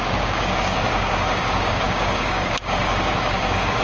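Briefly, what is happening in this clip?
A motor vehicle engine running steadily at a low, even hum.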